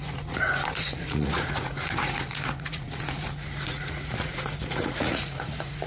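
Rustling of a nylon carry bag and knocks of the plastic TACKLIFE tire inflator as it is pulled out by hand, with a louder knock about five seconds in.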